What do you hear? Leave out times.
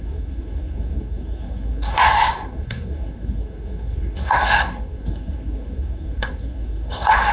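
Kitchen knife slicing through cherry tomatoes onto a plastic cutting board.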